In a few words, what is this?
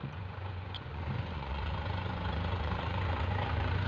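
engine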